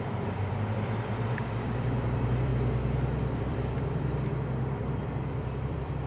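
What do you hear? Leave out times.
KiHa 32 diesel railcar idling steadily.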